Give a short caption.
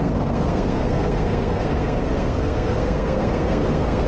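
Go-kart engine running flat out on the track.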